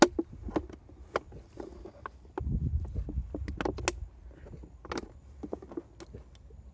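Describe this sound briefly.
Thin plastic PET bottle crackling and clicking irregularly as it is handled, slit along its side and the cut plastic pressed inward.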